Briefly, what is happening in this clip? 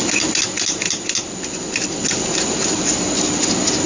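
Stiff paintbrush bristles scrubbing over a burnt power-supply circuit board.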